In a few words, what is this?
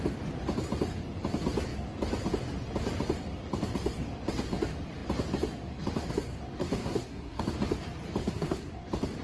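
freight train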